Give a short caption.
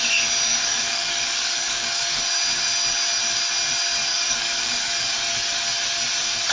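DeWalt cordless drill with a larger bit, boring out and rounding two holes in the wall.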